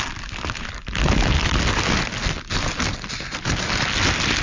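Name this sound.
plastic packaging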